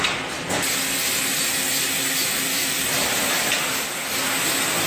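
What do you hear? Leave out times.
Steady air hiss and machine running from an automated sheet-metal loading cell, a robot with a suction-cup gripper and roller conveyors handling steel sheets.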